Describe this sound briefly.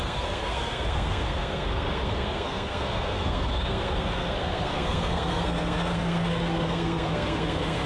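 Continuous low rumble of vehicle engines.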